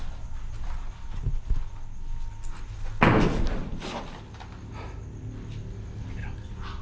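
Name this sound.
dog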